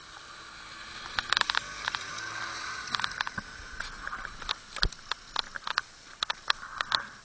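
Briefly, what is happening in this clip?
A snowmobile engine running with a steady drone, its pitch wavering a little early on. Over it come many clicks and scrapes as gloved hands work at snowboard bindings.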